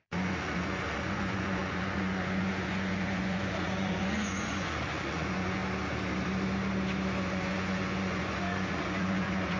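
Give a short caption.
Concrete poker vibrator running with a steady high hum while it is worked into freshly poured concrete, its pitch dipping briefly several times as it is loaded.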